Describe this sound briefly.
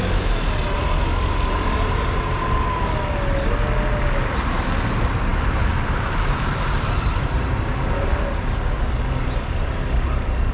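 Slow, congested city traffic on a wet street, heard from a car: a steady low engine and road rumble with an even hiss of tyres and traffic above it, and faint wavering higher tones now and then.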